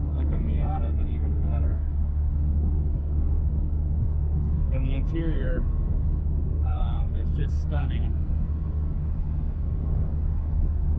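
Classic Mini's engine and road noise droning steadily inside the small cabin while cruising at an even speed.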